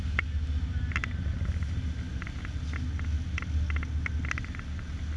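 Motorboat engine running with a steady low rumble, with light, irregular clicks and taps over it.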